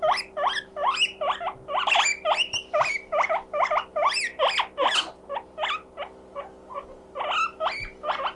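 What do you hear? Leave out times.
Guinea pig wheeking.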